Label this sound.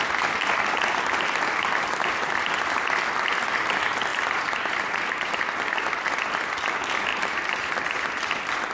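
applause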